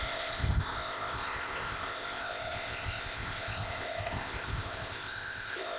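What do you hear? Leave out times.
EGO 56-volt brushless battery chainsaw running with a steady electric whine as its chain cuts through a log.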